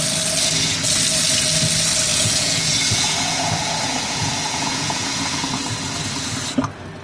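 Kitchen tap water running steadily into a glass coffee carafe at the sink, the faint tone of the filling vessel creeping up in pitch. The tap cuts off near the end, followed by a single sharp clink.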